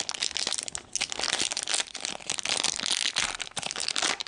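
Waxed-paper wrapper of a vintage baseball card pack crinkling and tearing as fingers peel it open, in irregular crackling bursts.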